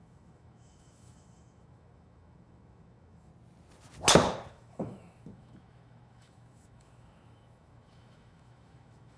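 A golf driver swung at full speed: a brief whoosh ending in a loud crack as the clubhead strikes the ball and the ball hits the simulator screen, followed by two smaller knocks less than a second later. The golfer calls this shot a mis-hit, off the middle of the face.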